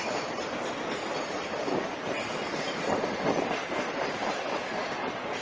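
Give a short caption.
Norfolk Southern Triple Crown RoadRailer train, highway trailers riding on rail bogies, rolling steadily past with a continuous rumble and clatter of wheels on rail.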